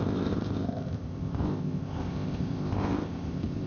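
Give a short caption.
Several motorcycles running together in a group ride.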